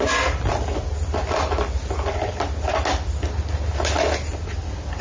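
Light rustling and a few scattered clicks as items are handled in a clear plastic box and its packaging, over a steady low hum.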